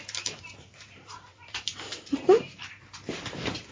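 Yorkshire terrier giving a short rising whine about two seconds in, among faint scattered rustles and knocks.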